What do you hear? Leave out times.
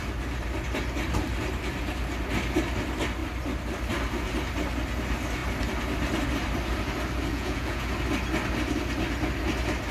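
Steady, loud noise of a Volvo EC380DL excavator's diesel engine and hydraulics working alongside a tracked mobile rock crusher, with a continuous rattle and clatter of rock through the crusher and now and then a sharper knock as rock tips from the bucket into the hopper.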